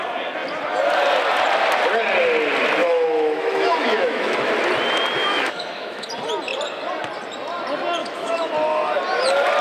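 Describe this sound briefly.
Live game sound: a basketball dribbled on the hardwood court, among the voices and calls of players and crowd in the arena.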